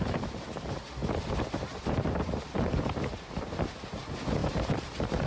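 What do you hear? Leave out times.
Moving train running along the track, a loud rushing noise with wind buffeting the microphone, rising and falling unevenly.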